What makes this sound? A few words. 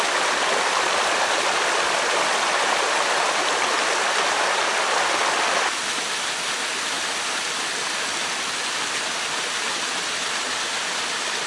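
stream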